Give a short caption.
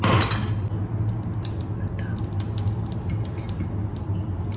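Kitchen crockery being handled.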